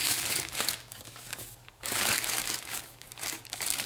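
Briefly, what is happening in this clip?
Crinkling and rustling of a metallized foil-plastic mailer bag as it is cut and torn open with scissors, in irregular loud spells with short pauses.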